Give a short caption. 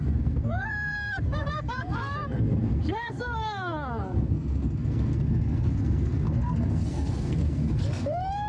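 Riders on a small roller coaster shrieking and whooping again and again, each scream rising and falling in pitch.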